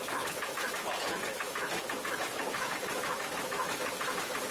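Old wooden mill machinery running with a fast, steady clatter of its wooden gearing and works, several knocks a second.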